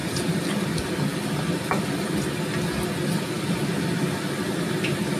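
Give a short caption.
Stone pestle crushing fried potatoes in a stone mortar.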